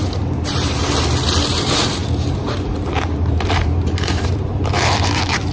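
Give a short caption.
Thin plastic carrier bag rustling and crinkling in irregular bursts as takeaway food packets are handled and pulled out, with a few sharp knocks.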